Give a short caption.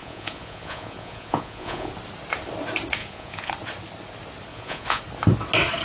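Ladle scooping soup from a pot into a white ceramic bowl: scattered light clinks and knocks of the ladle against the pot rim and bowl.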